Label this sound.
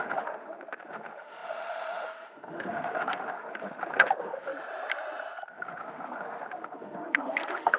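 underwater bubbles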